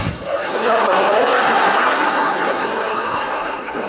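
A sharp smack at the very start, then a theatre audience laughing, swelling over the first second and slowly dying away.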